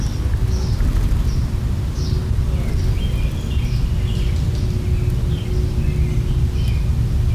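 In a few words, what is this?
songbird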